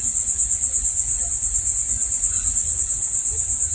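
A steady, high-pitched insect trill, pulsing quickly and evenly, over a low background rumble.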